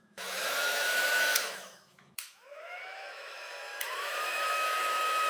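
Small electric craft heat guns blowing, their fan motors whirring. A one-speed heat gun runs for about a second, then switches off with a click. A two-speed heat gun then starts on low and is switched up to its higher setting about a second and a half later, its whine stepping up in pitch.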